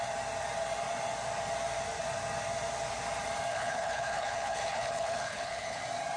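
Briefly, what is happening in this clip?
Handheld hair dryer running steadily, a rush of air with a steady whine, blowing on a wet puppy's coat to dry it.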